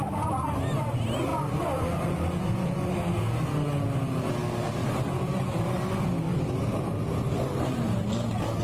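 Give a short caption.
Several banger-racing cars' engines running and revving together on the track, pitches rising and falling over a steady low rumble.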